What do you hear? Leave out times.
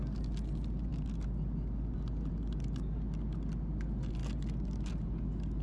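Steady low rumble of a moving vehicle, with scattered small clicks and rattles.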